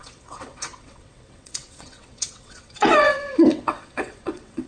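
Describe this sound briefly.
Close-miked chewing of crunchy hard-shell tacos: scattered faint crunches and wet mouth clicks.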